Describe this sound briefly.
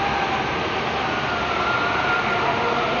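Abrasive dressing stick held against a diamond CNC tool spinning in a granite CNC machine's spindle: a steady grinding hiss with a squeal that wanders up and down in pitch. The stick is dressing the diamond segments to take out lines left on the tool.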